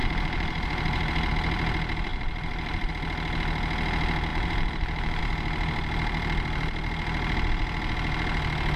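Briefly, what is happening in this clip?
O&K RH 1.17 mini excavator's diesel engine running steadily, with a steady high whine over it. Its low note shifts a few times while the machine is worked.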